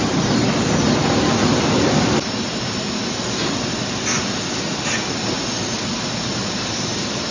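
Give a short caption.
Heidelberg Speedmaster SM102 eight-unit perfecting sheetfed offset press with coater, running: a steady, dense mechanical rattle with fine clicking.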